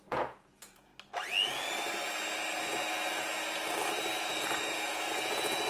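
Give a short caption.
A few knocks.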